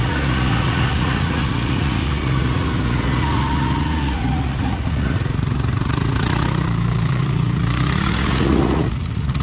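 CFMOTO CFORCE ATV engine running under the rider at low trail speed, holding a steady note, with a short rise in revs about seven and a half seconds in before it settles back.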